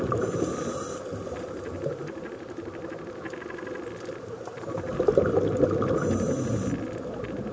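Scuba regulator breathing recorded underwater. A short high hiss of inhalation comes about half a second in and again near the end, over a constant rumbling bubble noise of exhaled air that is loudest in the second half.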